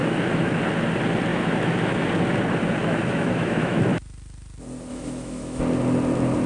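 Patrol boat's engines running under way, a steady drone under a dense rushing noise. The sound drops away abruptly about four seconds in and returns a second and a half later, steadier.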